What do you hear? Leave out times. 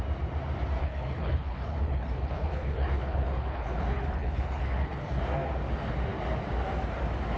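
Tasrail freight train's hopper wagons rolling across a steel girder rail bridge: a steady, loud, low rumble of wheels on rails.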